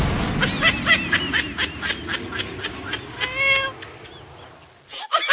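Kitten making a run of quick high chirps and one short, steady meow, over a low rumble that fades out about four and a half seconds in.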